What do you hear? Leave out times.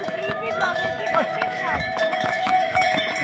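Harness bells on trail ponies ringing steadily, with hooves clicking on a stone path and people's voices around.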